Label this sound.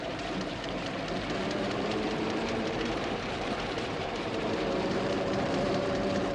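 car engine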